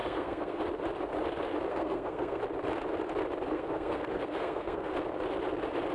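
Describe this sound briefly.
Steady rushing wind and road noise from a moving vehicle, with wind buffeting the microphone.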